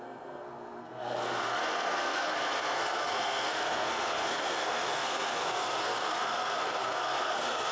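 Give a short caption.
A dust collector runs steadily through its hoses.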